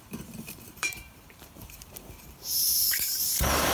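Propane hand torch being lit with a lighter: a small metallic click about a second in, then a high hiss of gas from the opened torch valve, a sharp click of the lighter, and the torch catching near the end and burning with a loud steady rushing noise.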